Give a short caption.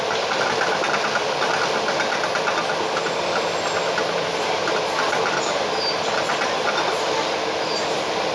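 Cabin noise on the upper deck of a moving Volvo Olympian double-decker bus: a steady engine and road drone.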